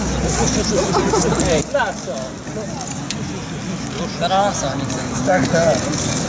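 Several people talking outdoors, mostly in Polish, with a short call of "Został! Został!" about half a second in.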